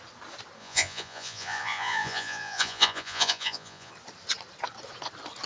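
A rooster crows once, about two seconds in, a single held call lasting about a second. Several sharp mouth clicks and smacks from someone eating are heard close by, some of them louder than the crow.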